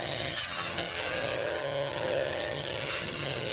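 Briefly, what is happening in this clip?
Petrol two-stroke brush cutter with a metal cutting disc running at high revs while mowing dense, tall grass, its engine note rising and falling as the blade meets the grass.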